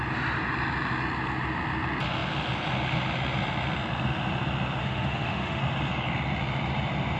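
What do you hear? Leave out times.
A combine harvester's diesel engine and threshing machinery run steadily while cutting rice, a low hum with a high whine over it. It grows slowly louder as the machine comes closer.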